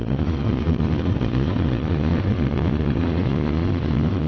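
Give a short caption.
Moto Guzzi V7 Stone's air-cooled V-twin ridden hard on track, heard from a camera on the bike. The revs climb and drop again and again through gear changes and braking for corners.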